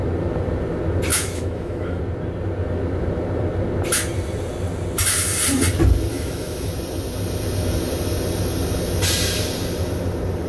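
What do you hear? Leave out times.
Steady hum and rumble inside an M7 railcar's restroom, with a few short knocks and clatters along the way.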